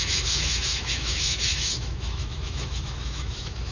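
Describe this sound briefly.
Rhythmic wet scrubbing of a gloved hand rubbing matte prep paste over a glossy epoxy-coated tumbler, abrading the shiny finish to matte.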